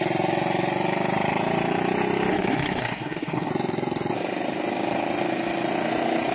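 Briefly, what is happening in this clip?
Small motorcycle-type engine of a homemade plane-shaped road vehicle running.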